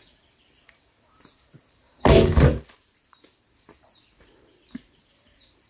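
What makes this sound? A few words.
log drop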